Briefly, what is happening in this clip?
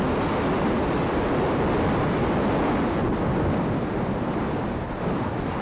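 Steady rushing wind noise buffeting the microphone, with a low rumble, swelling and easing a couple of times.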